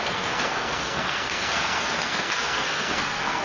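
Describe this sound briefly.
Ice hockey skates scraping and carving across the ice in a steady crackling hiss.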